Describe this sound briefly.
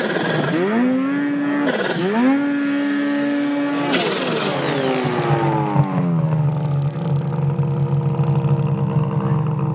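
Two-stroke snowmobile engine revving up and down under throttle in deep snow.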